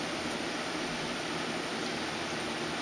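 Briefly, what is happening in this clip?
Steady rushing background noise.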